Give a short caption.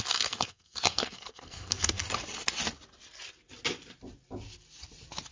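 Paper wrapper of a 1990 Bowman baseball card pack being torn open and crinkled.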